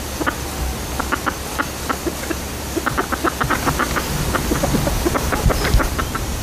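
Chickens clucking softly in short, separate calls, with quick runs of clucks around the middle and again near the end.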